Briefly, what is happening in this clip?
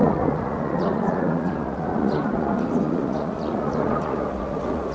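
Jet noise from a pair of AV-8B Harriers' Rolls-Royce Pegasus turbofans on approach.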